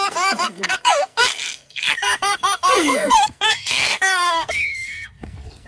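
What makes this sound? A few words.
laughter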